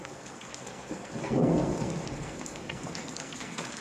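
Rain falling steadily with scattered drop ticks, and a short low rumble of thunder about one and a half seconds in.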